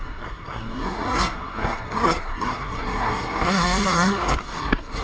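Dirt bike's two-stroke engine (a Yamaha YZ125) revving up and down as the throttle is worked along a rough trail, with a rumble of wind and knocks from the bumps.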